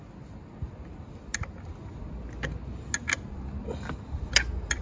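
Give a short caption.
Scattered metallic clicks and clinks from hand work on a Honda Today scooter's kick-start lever and its bolt.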